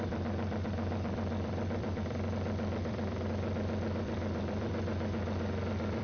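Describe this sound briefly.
A 1968 Paton GP 500 BL3 racing motorcycle's twin-cylinder four-stroke engine, warming up at a steady idle through its open megaphone exhausts, loud and even with no revving.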